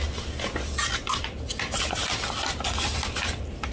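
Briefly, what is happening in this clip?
Kraft paper wrapping rustling and crinkling in quick, irregular crackles as hands lift a paper-wrapped plant out of a cardboard shipping box.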